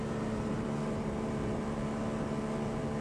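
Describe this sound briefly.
Speedboat engine running steadily at speed, towing, with water rushing in the wake.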